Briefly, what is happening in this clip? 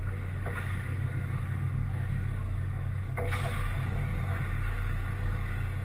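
Ice hockey rink ambience: a steady low hum under a handful of brief, faint knocks and clicks of play on the ice, such as sticks, puck and skates.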